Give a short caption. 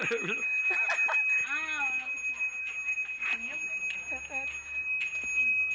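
Balinese priest's hand bell (genta) rung without pause, making one steady high ringing tone, with voices over it at times.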